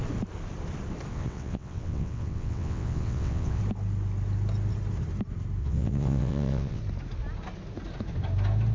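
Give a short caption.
Off-road 4x4's engine working in low gear through a shallow stream crossing and up the rutted bank, its note dipping and rising with the throttle.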